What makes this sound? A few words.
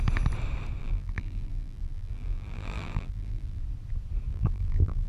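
fishing reel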